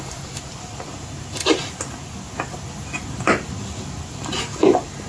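Four faint, sharp clicks spread over a few seconds, the third the loudest: a bent wire and fingertips tapping against the model track's rails and a brass screw as the wire is fitted into the screw's slot.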